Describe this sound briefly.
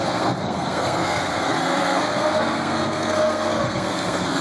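Caterpillar long-reach track hoe's diesel engine running steadily under load as the machine dumps rock and swings its boom.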